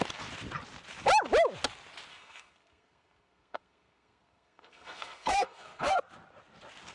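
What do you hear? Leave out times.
Bear-baying dog barking at a bear, heard from a camera on its own harness: a scuffling rustle of its movement.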